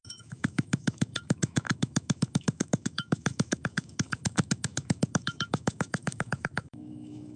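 Stone pestle pounding shallots in a stone mortar: fast, even strikes, about six a second, which stop about six and a half seconds in.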